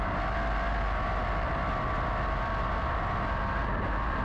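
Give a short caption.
410 sprint car's methanol-burning V8 running hard at racing speed, heard from the car's own onboard camera, its pitch holding fairly steady throughout.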